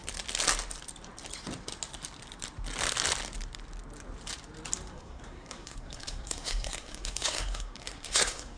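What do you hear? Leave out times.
Foil wrappers of 2022 Panini Prizm football card packs crinkling and tearing as the packs are ripped open and the cards pulled out. It comes as a string of irregular crackles and rustles.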